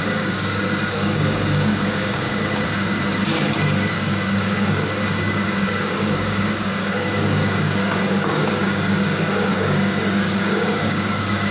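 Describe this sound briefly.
Sigma Z-arm detergent cake mixer running.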